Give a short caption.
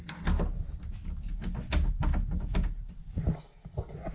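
An old door's key and knob being handled in the lock: a run of clicks, rattles and thuds against the wooden door.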